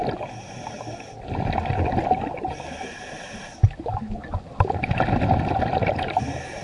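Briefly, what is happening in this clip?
A scuba diver's breathing heard underwater.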